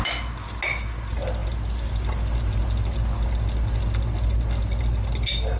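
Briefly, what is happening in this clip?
Kitchen serving sounds over a steady low hum: a rice paddle scooping cooked rice from a pot into a bowl and chopsticks placing broccoli, with scattered sharp clicks of utensils against pots and bowls.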